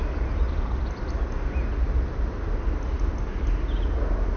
monheim, schleider weg, weg am feld
am frühen abend, blick auf felder, im hintergrund verkehrsgeräusche der nahen autobahn
soundmap nrw:
social ambiences, topographic field recordings